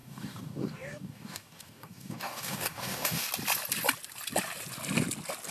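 A dog wading and splashing through shallow water, the splashing turning dense and irregular from about halfway through. A brief high whine about half a second in.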